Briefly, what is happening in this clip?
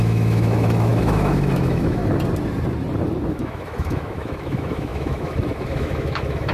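A river ferry's car-type inboard engine running hard at a steady speed, its exhaust loud through a silencer on the cabin roof.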